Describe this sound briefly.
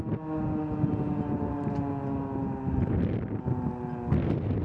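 Federal Signal 2001-SRN rotating outdoor warning siren sounding its single steady tone, the pitch slowly falling.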